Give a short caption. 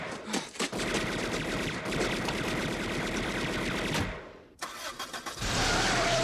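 Film soundtrack of rapid Tommy gun fire, mixed with a man's cries.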